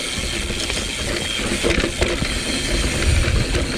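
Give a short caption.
Mountain bike ridden along dirt singletrack: the rear hub's freehub ratchet buzzing as the bike coasts, over steady tyre noise on dirt and leaves and the rattle of the bike. A constant low wind rumble runs underneath.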